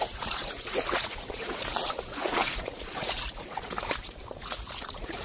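Irregular splashing steps through shallow muddy puddles as golden retrievers and the walker with them wade along a waterlogged dirt track.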